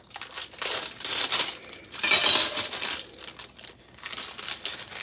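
Crinkling and rustling of packaging being handled, in two main bursts with quieter rustles between.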